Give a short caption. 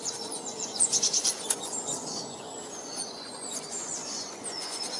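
Small songbirds chirping and calling.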